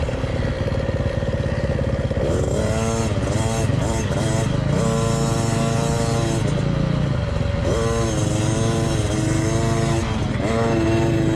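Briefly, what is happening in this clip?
KTM 50 SX mini dirt bike's small two-stroke engine revving up and down while riding.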